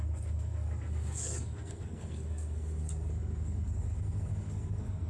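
A dog panting close by, over a steady low hum, with a few faint clicks and a short noisy breath about one and a half seconds in.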